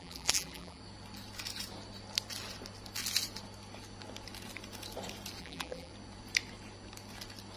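Baby macaque biting and crunching chocolate wafer sticks: a scatter of short, crisp crackles at irregular moments over a faint steady hum.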